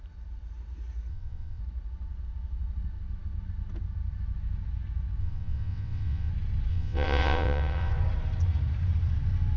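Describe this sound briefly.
Diesel locomotive air horn sounding on an approaching BNSF intermodal train.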